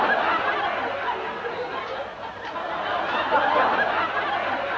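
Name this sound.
laughter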